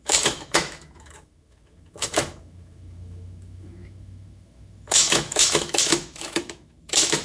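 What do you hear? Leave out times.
Restored Oliver No. 5 typewriter being typed on.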